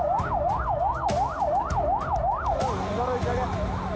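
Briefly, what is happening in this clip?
Emergency vehicle siren on a fast yelp.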